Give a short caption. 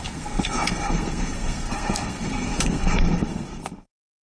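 Mountain bike riding on a dirt trail.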